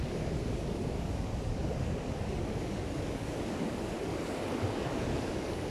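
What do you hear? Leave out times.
Ocean surf breaking and rushing onto the beach, with strong wind rumbling on the microphone; a steady, unbroken wash of noise.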